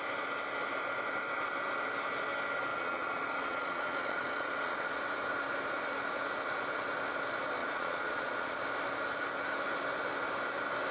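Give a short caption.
Embossing heat gun running steadily, a loud rush of hot air with a constant whine over it, melting green embossing powder on a stamped card.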